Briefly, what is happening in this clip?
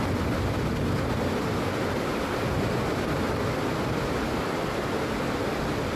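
Steady rain falling, an even hiss with no break, and a low rumble swelling briefly a couple of times.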